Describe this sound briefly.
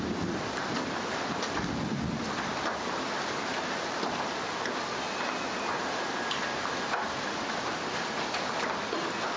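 Hailstorm: hailstones and heavy rain pelting down in a loud, steady hiss made of countless small impacts.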